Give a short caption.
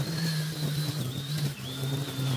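Battery-powered strimmer running steadily with a high motor whine, its pitch dipping briefly a few times as the line bogs down cutting through soaking-wet long grass.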